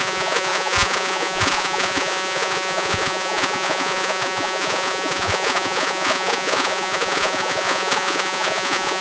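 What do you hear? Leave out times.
Small waterfall spilling down a rock chute into a pool: a steady rush and splash of falling water.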